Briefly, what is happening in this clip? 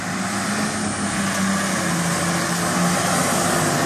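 Nissan Patrol GR Y60 engine revving hard in repeated pushes as the 4x4 works through a deep mud rut, the engine note climbing and falling with each push. A hiss of spinning tyres and mud rises with the loudest revs.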